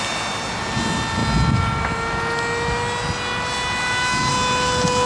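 An RC lifting-body blended-wing model plane flying overhead: a steady whine from its motor and propeller, rising slightly in pitch, then dropping sharply near the end. Two brief low rumbles come in, one early and one just before the pitch drop.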